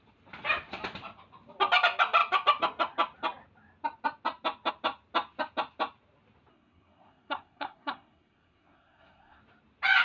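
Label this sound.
junglefowl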